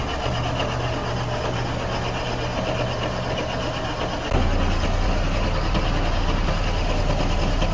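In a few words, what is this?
diesel engine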